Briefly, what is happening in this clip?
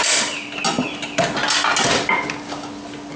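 Metal clanking and knocking as a small Kawasaki four-stroke engine is shifted about on a mower's steel engine deck while its crankshaft is lined up with the drive pulley: a handful of irregular knocks.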